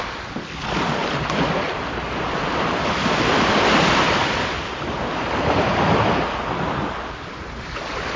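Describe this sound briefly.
Ocean surf breaking on a beach.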